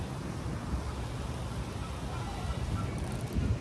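Wind buffeting the phone's microphone: a steady, gusting rumble and rush.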